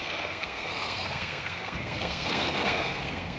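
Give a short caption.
Wind buffeting the microphone in uneven gusts over a steady rushing hiss.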